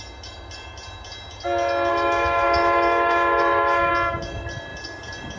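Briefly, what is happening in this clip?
Commuter train locomotive's air horn sounding a chord in separate blasts.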